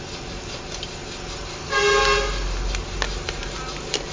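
A short, buzzy horn toot lasting about half a second, about halfway through, over a steady low hum with a brief low rumble. A few light clicks follow as the phone is handled.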